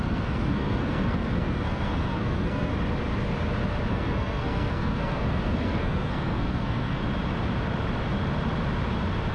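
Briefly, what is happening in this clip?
Motorbike ride noise: a steady rush of wind on the microphone and road noise, heaviest in the low end, with the engine running underneath.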